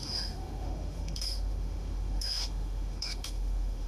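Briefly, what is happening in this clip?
Eating instant curry noodles with a fork from a bowl: about a dozen short, sharp clinks, scrapes and slurps, spaced irregularly, as the fork works in the bowl and noodles are slurped up. A low steady hum runs underneath.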